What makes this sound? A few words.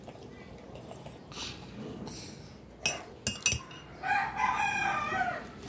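rooster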